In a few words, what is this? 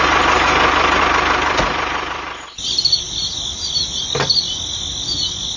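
tractor engine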